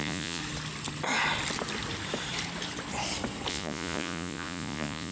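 A hooked bass splashing at the surface about a second in, with small knocks and clicks of handling on a kayak. A steady low hum runs underneath.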